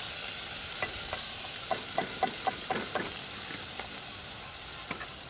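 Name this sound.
frying food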